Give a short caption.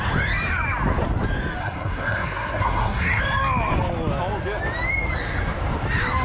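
Riders' voices on a fast-spinning fairground ride: whoops and shouts that rise and fall in pitch, over a constant low rumble of the moving ride and air on the microphone.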